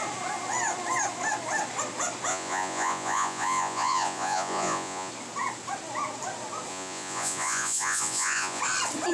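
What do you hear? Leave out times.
Several American Pit Bull Terrier puppies whining and yelping at once.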